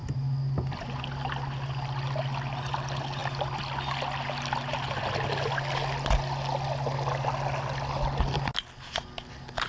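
Water rushing and lapping along the hull of a small boat under way, over a steady low hum. A sharp knock comes about six seconds in, and near the end the hum and water noise cut off suddenly, leaving a few light clicks.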